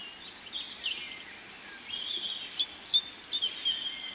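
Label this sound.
bird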